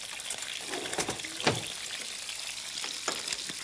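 Langouste pieces and small potatoes sizzling as they fry in a stainless steel pot, stirred and turned with two wooden spatulas, with a few knocks of wood against the pot.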